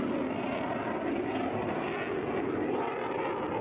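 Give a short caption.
F-16 Viper fighter jet's single jet engine heard from the ground as the aircraft flies overhead: a loud, steady rushing jet noise.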